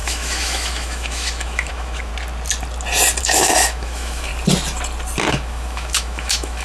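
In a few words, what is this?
eating noodles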